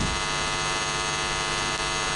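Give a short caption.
Steady, faint electrical hum with a thin high whine: the noise floor of the recording setup.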